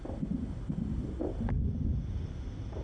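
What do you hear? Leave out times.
Fireworks going off: irregular bangs and booms over a steady low rumble.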